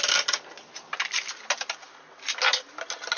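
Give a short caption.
Plywood pieces and hand tools knocked, tapped and rubbed on a workbench, an irregular run of sharp clicks and knocks.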